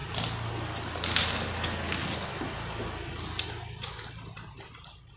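Brown paper food wrapping crinkling and rustling with small crackles as a hand scoops fried rice from it.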